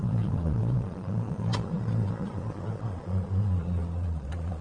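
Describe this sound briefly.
EZGO TXT electric golf cart driving at a steady speed, its motor and drivetrain giving a steady low hum under tyre and wind noise.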